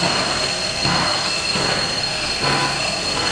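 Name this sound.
locomotive bell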